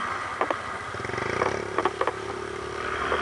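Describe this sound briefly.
Military 6x6 truck engine labouring as the truck crawls through brush in a ditch, with many sharp cracks and scrapes from the brush.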